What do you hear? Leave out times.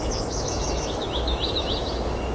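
Small songbirds calling and trilling off and on in short high-pitched phrases over a steady, faint outdoor background hiss.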